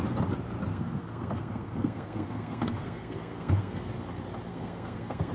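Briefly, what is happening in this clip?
Electric airboat's caged propeller approaching with a steady pitched hum that grows louder, mixed with the rough noise of its aluminium hull pushing through broken ice.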